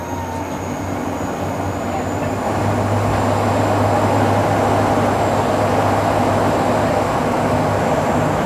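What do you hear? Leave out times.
An airliner's engines heard from inside the cabin, spooling up to take-off power.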